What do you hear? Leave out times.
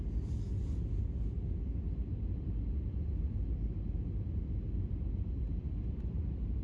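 Airliner cabin noise heard from a window seat on final approach: a loud, steady rumble of engines and airflow.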